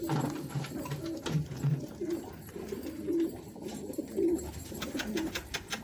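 Racing homing pigeons cooing in a series of low notes, with a quick run of clicks near the end.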